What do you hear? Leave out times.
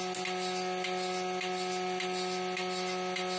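Portable bucket milking machine running while milking a cow.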